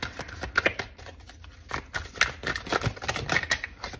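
A hand-held deck of oracle cards being shuffled and handled: a run of quick, irregular light clicks and flicks of card on card.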